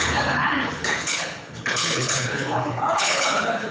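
Metal spatulas chopping and scraping on the cold steel plate of an ice cream counter as fruit ice cream is mixed: a rapid, irregular metallic clatter with a sharper knock about two seconds in.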